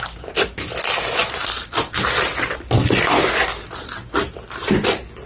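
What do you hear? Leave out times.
Hands squishing and kneading clear slime mixed with small beads and glitter: fast, irregular wet crackles and pops.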